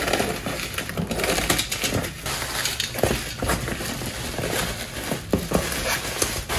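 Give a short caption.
Bubble wrap crinkling and rustling as it is handled and pulled away, with plastic packing tape being cut and peeled off, in a steady run of irregular crackles.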